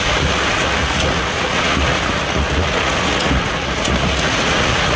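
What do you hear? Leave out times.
Heavy rain drumming on a car's roof and windshield, heard from inside the moving car, with a steady deep rumble beneath. A few brief sharp noises break through.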